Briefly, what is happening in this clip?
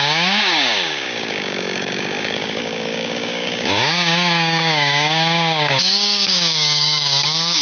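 Stihl chainsaw running at high revs in a felling cut through a large trunk, its pitch dipping and recovering as the chain bites into the wood.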